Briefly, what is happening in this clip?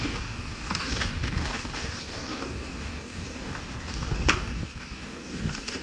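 Mountain bike riding fast downhill on a singletrack trail: the tyres make a continuous crackle over dirt and stones, and the bike gives frequent sharp knocks and rattles.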